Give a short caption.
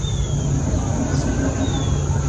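Red-wattled lapwing calling with loud, strident cries.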